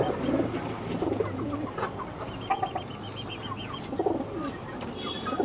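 Domestic pigeons cooing repeatedly at roost. Two runs of rapid, high, ticking chirps come in briefly at the start and about two and a half seconds in.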